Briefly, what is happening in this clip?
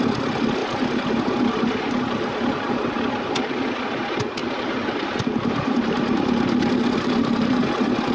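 Metal clicks and knocks of a chuck key turning in a lathe chuck as a square block is clamped between the jaws.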